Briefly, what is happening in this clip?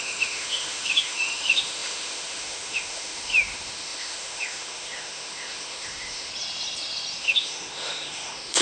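A person jumping feet-first off a shoreline rock into a lake.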